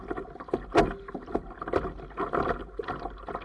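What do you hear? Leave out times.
Kayak moving through choppy sea water, with waves slapping and splashing against the hull at irregular moments, over a low rumble of wind on the microphone.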